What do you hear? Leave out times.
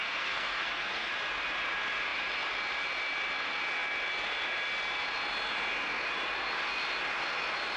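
Jet airliner engines, loud and steady, with a roar carrying a high whine on top.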